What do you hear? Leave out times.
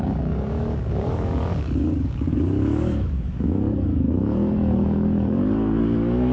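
Modified 2015 Can-Am Renegade ATV's big-bore V-twin, with an HMF exhaust, revving up and down hard several times as it is ridden through deep mud.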